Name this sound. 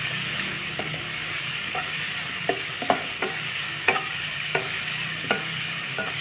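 frying pan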